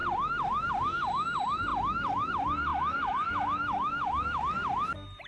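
Police van siren on a rapid yelp, its pitch sweeping up and down about three to four times a second over low traffic rumble. A little before the end it cuts to a quieter, faster warbling tone.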